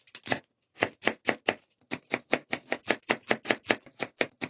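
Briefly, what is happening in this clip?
A kitchen knife chopping rolled cabbage leaves into shreds on an end-grain wooden cutting board.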